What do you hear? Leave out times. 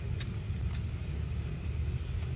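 Steady low rumble, with a few faint, brief high chirps.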